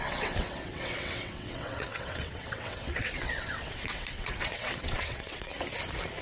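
Insect chirping in a high, even trill of about four or five pulses a second, stronger from about one and a half seconds in. A few sharp knocks break through, the loudest about three and a half seconds in.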